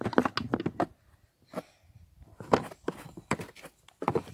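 Grooming brushes being packed back into a grooming box: a quick run of knocks and clatter in the first second, then single knocks about once a second.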